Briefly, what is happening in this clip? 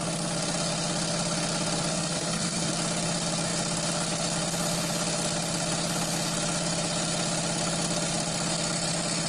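Industrial blind stitch sewing machine running at a steady speed as it sews double-faced cashmere: an even mechanical hum that keeps the same pace throughout.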